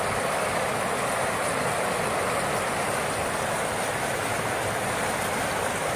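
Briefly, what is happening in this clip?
Clear, fast-flowing river water rushing steadily over stones and shallow riffles.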